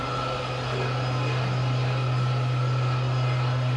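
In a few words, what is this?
freight lift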